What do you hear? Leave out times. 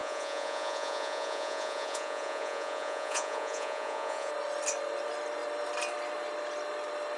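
Steady machinery whine with several held tones and scattered sharp clicks.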